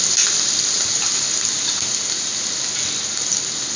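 Crushed garlic sizzling in hot oil in a steel pan on low heat, at the start of sautéing it until light brown. A steady hiss with a few sharp pops, one about half a second in and one about two seconds in.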